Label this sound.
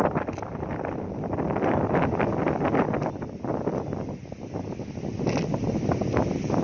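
wind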